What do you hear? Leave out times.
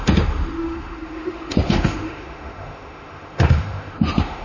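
Computer keyboard keystrokes and mouse clicks as numbers are typed into a settings field: sharp irregular clicks in small groups over a quiet room.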